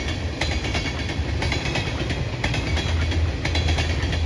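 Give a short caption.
A train's cars rolling past, their wheels clicking over the rail joints in a steady rhythm over a low rumble.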